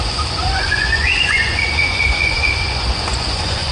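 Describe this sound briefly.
Forest ambience: a steady high-pitched insect drone.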